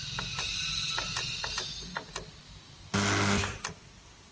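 AM radio tuned across the band on a Kenwood T-76 tuner, through the stereo's speakers: hiss and crackle with many quick clicks between stations, then loud short blasts of a station's audio about three seconds in and again near the end.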